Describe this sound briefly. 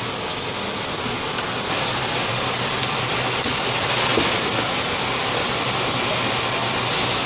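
A long fish knife knocking against a wooden cutting board as tuna loin is cut.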